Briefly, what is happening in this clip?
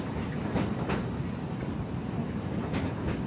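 Walt Disney World Railroad narrow-gauge steam train rolling along the track, heard from a passenger car: a steady rumble with a few sharp clacks as the wheels pass over rail joints.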